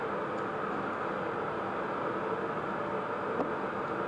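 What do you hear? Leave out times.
A steady, loud machine drone with a few held hum tones over an even rushing noise.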